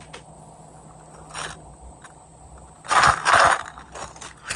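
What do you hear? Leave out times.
Hands squeezing and rubbing soft silicone containers, giving scattered scraping and rustling sounds.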